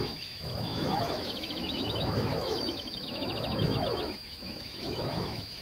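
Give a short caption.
Rural ambience.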